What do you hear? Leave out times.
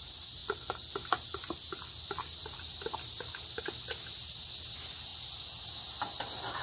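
Steady high-pitched insect chorus, like crickets trilling, throughout. Over it, a spoon clinks against a metal mess-kit cup.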